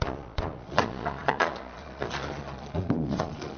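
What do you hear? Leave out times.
Irregular series of sharp knocks and taps as a truck-cab windscreen is worked loose from its old, hardened rubber seal, over a steady low hum.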